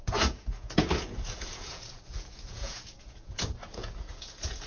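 Cellophane shrink wrap being cut and pulled off a cardboard trading-card hobby box and the box lid lifted open: crinkling plastic and cardboard handling, with a few sharp knocks, the loudest about a second in and again near three and a half seconds.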